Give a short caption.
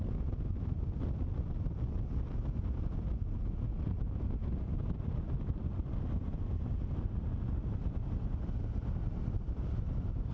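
Wind rushing over a helmet-mounted microphone on a moving motorcycle, with the engine running underneath at road speed.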